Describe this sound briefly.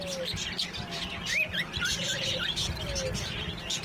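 A flock of caged budgerigars chattering and chirping continuously with many overlapping high notes.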